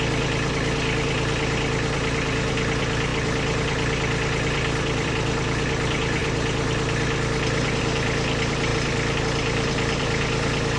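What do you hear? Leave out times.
Compact tractor engine catching at once and running steadily at idle.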